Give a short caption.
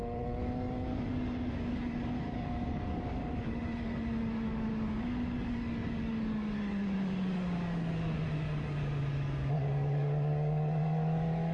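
Motorcycle engine under way.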